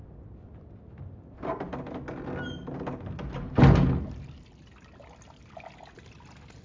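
Bathwater splashing and pouring with small knocks and clatter, then a single heavy thunk about three and a half seconds in that dies away quickly.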